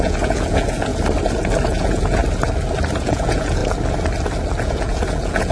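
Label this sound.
liquid pouring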